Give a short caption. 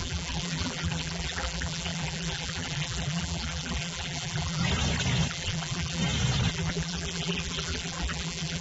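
Steady, quiet trickle of running water.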